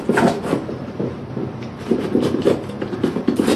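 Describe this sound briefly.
Cardboard shipping box being cut open with a knife.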